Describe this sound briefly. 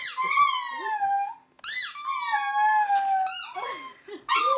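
Puppy howling: a run of about eight high-pitched howls with short breaks between them, most falling in pitch, the last one the longest.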